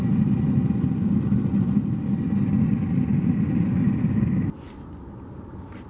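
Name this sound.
sand mold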